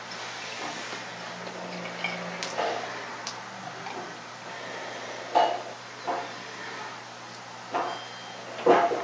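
Beer poured slowly from a can into a glass: a faint pour with a few short soft sounds, the loudest about five and a half seconds in.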